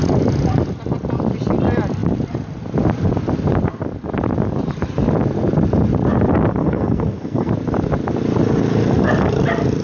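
A small road vehicle's engine running while riding along a street, with a loud, rough, uneven noise throughout.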